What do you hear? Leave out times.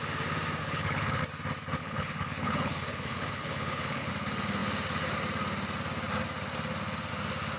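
Small petrol-engine air compressor running steadily, under the hiss of a paint spray gun that stops and starts as the trigger is released and pulled again, with several short breaks and one longer one.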